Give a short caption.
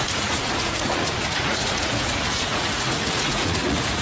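Hail and rain falling hard on paving stones and a road: a steady hiss of rain, dotted with many sharp ticks of hailstones striking.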